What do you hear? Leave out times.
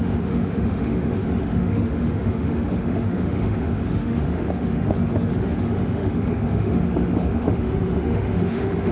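A steady low mechanical hum, even in level throughout, with a few faint clicks.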